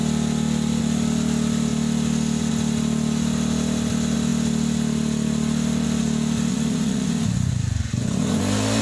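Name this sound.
motorcycle exhaust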